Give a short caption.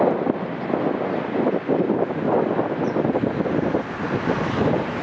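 Class 59 diesel locomotive, with its EMD two-stroke V16 engine, hauling a train of coaches: its engine and the wheels on the rails make a steady noise throughout, with wind on the microphone.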